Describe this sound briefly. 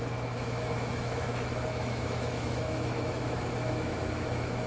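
Potter's wheel motor running at a steady speed: a constant hum with a few fixed higher tones over it.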